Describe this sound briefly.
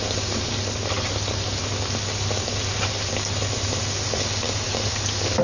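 Yeast doughnuts deep-frying in 180 °C oil in an electric deep fryer basket: a quiet, steady bubbling sizzle, not as loud as fries frying.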